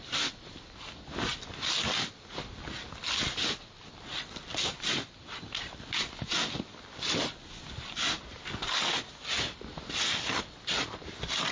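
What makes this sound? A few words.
scraping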